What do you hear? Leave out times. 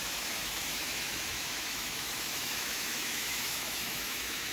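Heavy rain and rainwater running over a storm-drain grate half-blocked by litter, a steady rushing hiss.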